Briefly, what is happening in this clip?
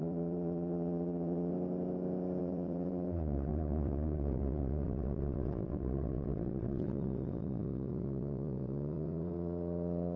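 2019 Yamaha MT-09's inline three-cylinder engine running through an Akrapovic carbon full-system exhaust with no dB killer, under way: the engine note holds and shifts with throttle and gears.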